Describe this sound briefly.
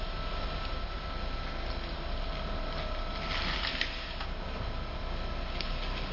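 Engine of the lifting plant running steadily as the cracked-off concrete pile head is hoisted clear of its reinforcing bars.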